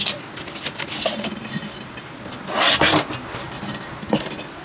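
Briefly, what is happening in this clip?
Cookware being unpacked.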